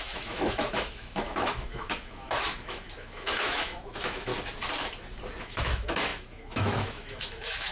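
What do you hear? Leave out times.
Hands opening a sealed hobby box of trading cards and taking out the foil-wrapped packs: irregular rustling, crinkling and scraping of wrap, cardboard and foil packs.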